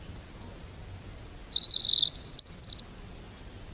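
A small songbird gives a short burst of high chirps and trills, with one higher whistled note dropping in pitch, lasting about a second from just under two seconds in.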